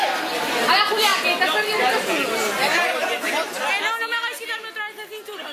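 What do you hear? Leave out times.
Chatter of a group of young people: many voices talking at once, none clear enough to follow.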